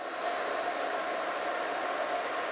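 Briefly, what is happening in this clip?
Horizontal boring mill running with a steady hum and a few knocks.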